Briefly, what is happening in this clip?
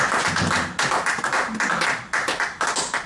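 Small audience applauding.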